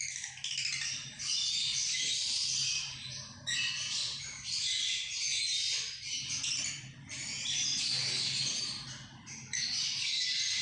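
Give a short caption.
A cage full of pale yellow lovebirds chattering and squawking together in shrill, overlapping bursts, with only brief pauses. A steady low hum runs underneath.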